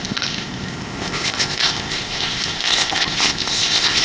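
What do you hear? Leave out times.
Small wood campfire crackling, with a couple of sharp pops, mixed with the crinkle and rustle of an instant cup noodle's plastic packaging being opened.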